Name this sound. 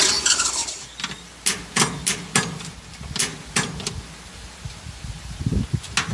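truck starter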